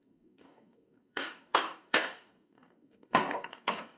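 Tarot cards slapped down on a table: three sharp slaps in quick succession in the middle, then a short clatter of several more near the end.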